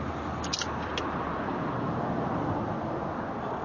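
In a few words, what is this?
rifle shot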